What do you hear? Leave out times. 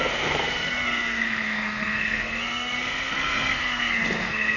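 Handheld electric mixer running, its beaters whirring through batter in a stainless steel bowl, with a steady motor hum that wavers slightly in pitch. The beaters knock against the bowl now and then.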